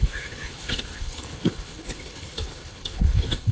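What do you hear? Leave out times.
Scissor car jack being cranked up by hand with its crank rod, the car being raised until the wheel clears the ground: irregular metallic ticks and clicks.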